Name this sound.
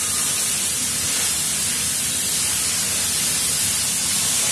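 hiss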